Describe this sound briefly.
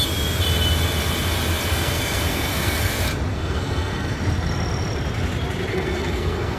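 3-horsepower pressure washer running with the yellow nozzle on: a steady low hum of the motor and pump under the hiss of the water jet.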